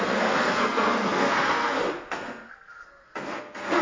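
An electric power tool's motor running steadily under load, dying away about two seconds in, followed by a couple of short sounds near the end.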